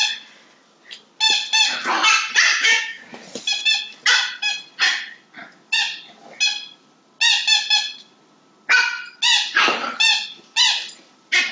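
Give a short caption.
Cavalier King Charles spaniel puppy barking in short, high yaps, over and over.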